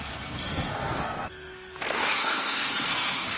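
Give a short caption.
Acme Trooper 3S electric radio-controlled truck driving on a dirt track, its motor whining and its tyres scrabbling over loose ground, rising and falling with the throttle.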